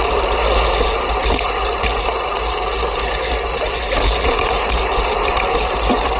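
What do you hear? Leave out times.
Mountain bike rolling over a rough dirt trail: wind rumble on the handlebar-mounted camera's microphone with the rattle of the bike and occasional sharp knocks from bumps.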